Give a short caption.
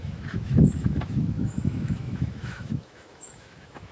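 A knife trimming pie pastry on a plastic cutting board, with faint clicks and scrapes.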